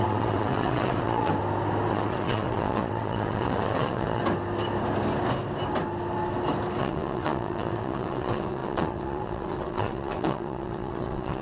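Tractor and New Holland BB9070 large square baler working together: a steady mechanical drone with a low hum and a thin whine, crossed by regular knocks about twice a second from the baler's mechanism. The sound fades out near the end.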